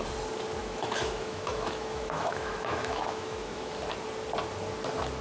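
A wooden spatula stirs and mashes thick pav bhaji masala in a steel kadai. It makes soft squelching and rubbing, with scattered light taps and scrapes against the pan. A steady hum runs underneath.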